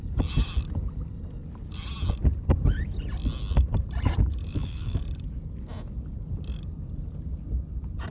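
Fishing reel under heavy load from a large hooked meagre (corvina): the drag buzzes out in repeated short bursts as the fish takes line, over a steady low rumble.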